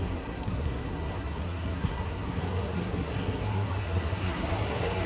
Kopli, Tallinn, Estonia - First snowflakes
I managed to capture first snowflakes hitting the metal roof. I accidentally noticed, it was snowing outside, so decided to try recording the snowflakes. I used Tascam DR-40 portable recorder (Capsules were set to X-Y stereo configuration) and cleaned my recording with Audacity native noise reduction plugin. Recording was done from my 4th floor window.